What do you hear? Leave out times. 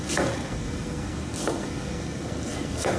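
A steel cleaver chopping shredded cabbage on a plastic cutting board.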